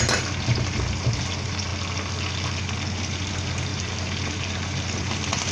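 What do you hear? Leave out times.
Chicken mid wings and chopped garlic deep-frying in hot oil in a wok: a steady crackling sizzle.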